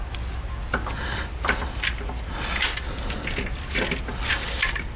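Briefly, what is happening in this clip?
Light, irregular metallic clicks and clinks of a Ford 5.4 3V timing chain being worked by hand onto the cam phaser sprocket.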